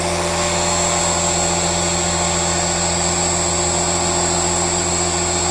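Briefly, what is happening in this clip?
Electric 450-size RC helicopter (Curtis Youngblood Rave 450) spooling up.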